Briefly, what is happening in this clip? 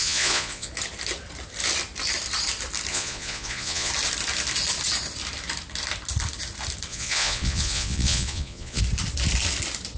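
Glass bangles clinking and rattling lightly against each other as a stack is turned over in the hand, in a run of small irregular clicks. In the later part come a few soft low thumps of handling and one sharper clink.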